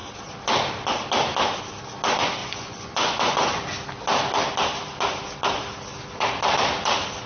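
Chalk writing on a chalkboard: an irregular run of short taps and scratchy strokes, two or three a second.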